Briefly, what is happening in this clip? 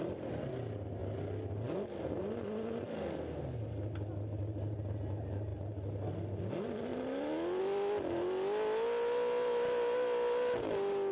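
Demolition derby car's engine blasting through open exhaust stacks on the hood, revving up and down as it drives.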